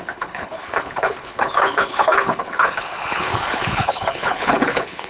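Pigeon loft sounds: a run of scuffs and light knocks for a couple of seconds, with a few faint, thin, high chirps.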